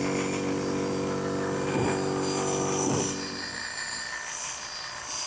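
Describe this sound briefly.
Corded electric hair clippers running with a steady buzz while cutting short hair, with two short knocks.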